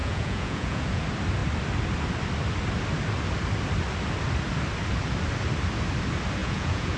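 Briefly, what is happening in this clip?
Stream water rushing steadily over rocks, a loud even noise.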